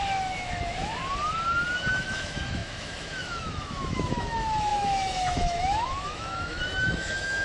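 Emergency vehicle siren wailing in a slow rise and fall: the pitch climbs quickly, holds high, then slides slowly down, about one cycle every five seconds, over a constant low rumbling background noise.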